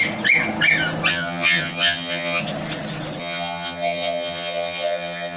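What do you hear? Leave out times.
Brussels Griffon puppies yelping during rough play.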